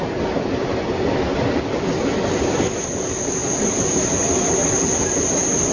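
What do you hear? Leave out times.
Passenger train running along the track with a steady rumble of wheels on rails.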